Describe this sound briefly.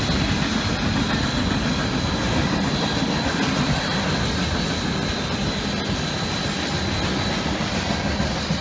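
Freight cars of a long freight train rolling past, steel wheels rumbling on the rails with a thin steady high whine.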